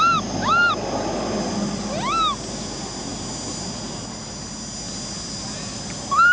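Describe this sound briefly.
Baby macaque crying.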